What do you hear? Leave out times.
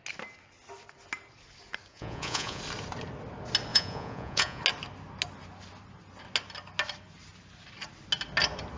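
Irregular metallic clicks and clinks of hand tools and metal parts being handled during work on a vehicle chassis, with a few louder knocks.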